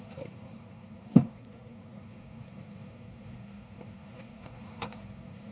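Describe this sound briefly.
A kitten pawing and nosing at headphones and cellophane bags on a desk.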